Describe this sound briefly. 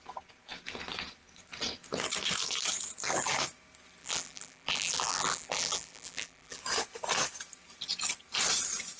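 Crinkling and rustling of a vinyl record set's packaging being handled, in irregular bursts of varying length.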